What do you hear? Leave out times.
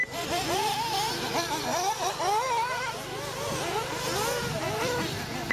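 Small engines of several radio-controlled off-road racing cars running on a dirt track. Their pitches overlap and keep rising and falling as the cars accelerate and back off.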